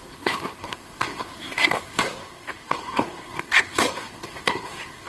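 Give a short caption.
Tennis rally on a hard court: about a dozen sharp pops as the ball comes off the rackets and bounces on the court, spaced irregularly.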